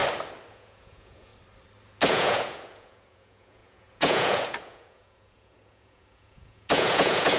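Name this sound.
rifle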